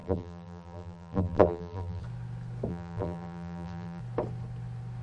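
Sharp metal clicks and taps of a small hand screwdriver working a screw and a little metal hook into a Beetle's body panel, about half a dozen irregular clicks with the loudest about one and a half seconds in. A low steady hum comes in about two seconds in.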